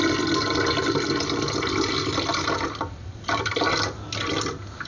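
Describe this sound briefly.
Ginger beer poured from a plastic jug into a glass swing-top bottle, splashing and gurgling as it fills, with a faint tone that rises as the bottle fills.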